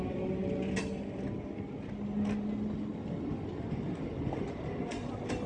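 Electric multiple unit (EMU) local train rolling past: a steady rumble of wheels on rail with a humming tone, broken by a few sharp clicks.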